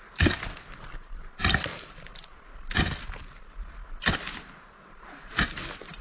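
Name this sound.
pickaxe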